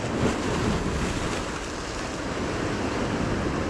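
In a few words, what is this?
ocean waves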